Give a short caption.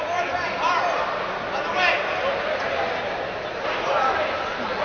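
Spectators shouting instructions and encouragement at a jiu-jitsu match over the steady chatter of a crowded arena.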